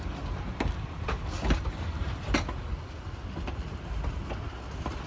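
Train of vintage passenger coaches rolling past: a steady low rumble, with sharp clicks of the wheels over the rail joints about once a second.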